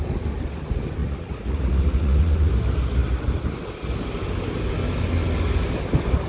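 Fire-department ambulance and pickup truck driving slowly past, engines and tyres rumbling, with wind buffeting the microphone.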